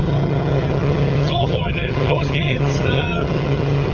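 Polaris RZR side-by-side's engine idling steadily, fading in at the start, with a man's voice over it from about halfway through.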